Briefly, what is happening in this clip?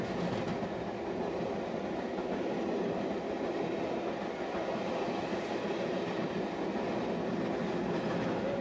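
Passenger coaches of a steam-hauled charter train running past at speed: a steady, loud rumble and rattle of wheels on the rails.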